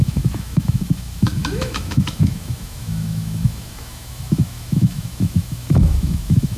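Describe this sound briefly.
Handling noise from a handheld microphone: scattered, irregular dull thumps and knocks.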